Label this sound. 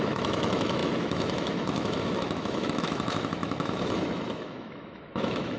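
gunfire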